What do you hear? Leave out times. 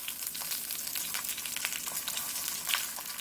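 Beef steak frying in hot bacon drippings in a cast-iron skillet: a steady sizzle dotted with many small crackles and pops.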